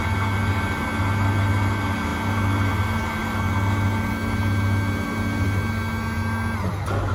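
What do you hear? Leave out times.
Rex-Royal S2 automatic coffee machine running as it dispenses milk into a paper cup: a steady mechanical hum with a whine over a pulsing low hum.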